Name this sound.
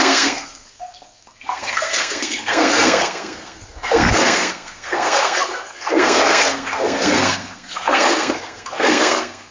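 footsteps in water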